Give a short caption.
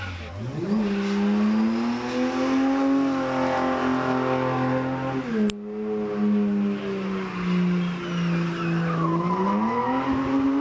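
BMW E30 325i's straight-six held at high revs in a burnout, its note rising and falling repeatedly as the throttle is worked, over the noise of spinning rear tyres.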